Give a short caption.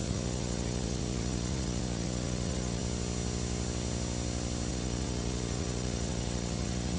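Steady electrical mains hum with a stack of evenly spaced overtones over faint hiss: the background noise of a VHS tape transfer with no programme sound on it.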